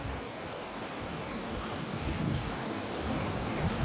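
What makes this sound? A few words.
sea surf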